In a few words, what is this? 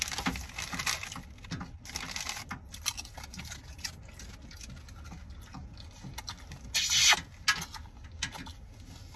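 potato chips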